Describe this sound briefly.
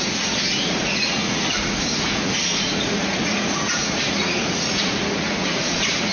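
Automatic broomstick processing machine running: a steady motor hum under a dense mechanical rattle, with brief high squeaks scattered through.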